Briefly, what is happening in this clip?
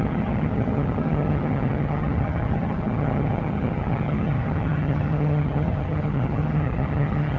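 Steady low rumble with faint humming tones.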